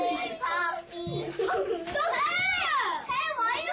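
Young children talking and calling out in high voices, with short pauses between phrases.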